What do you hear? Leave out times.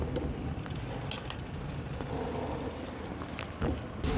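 Riding noise from a bicycle-mounted camera: a steady rush of wind and tyre rumble with city car traffic around it, broken by a few sharp knocks.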